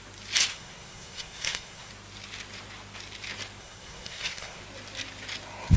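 Soft paper rustles of Bible pages being turned by hand to look up a passage, over a steady low electrical hum. A dull low thump comes about five and a half seconds in.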